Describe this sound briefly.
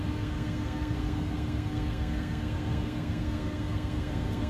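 Boeing 737-900's CFM56-7B jet engines at takeoff thrust, heard inside the cabin.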